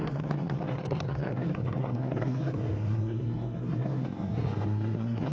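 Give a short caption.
KTM 1290 Super Adventure's V-twin engine running on the move, its pitch climbing and dropping several times with the throttle, under a steady rush of wind on the microphone.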